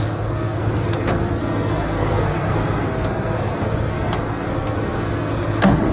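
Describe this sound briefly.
Heavy rotator wrecker's diesel engine running steadily to power the boom as it lifts a leaning loaded trailer by its axles, with a handful of short sharp knocks scattered through.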